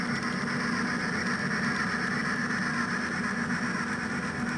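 Model trains running on the layout's track, led by a model Western Maryland steam locomotive: a steady rolling noise of wheels and motors.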